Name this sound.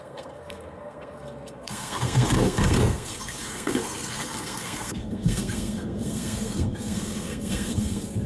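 kitchen tap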